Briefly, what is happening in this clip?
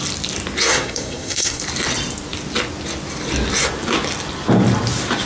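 Close-miked eating of sauce-coated Korean fried chicken: biting and chewing the still-crunchy coating, with wet smacking mouth sounds. The sounds come as irregular short, sharp crackles.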